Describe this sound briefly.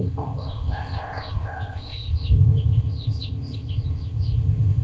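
Birds chirping.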